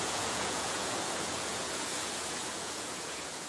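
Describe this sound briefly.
Steady, even rushing hiss, like wind or running water.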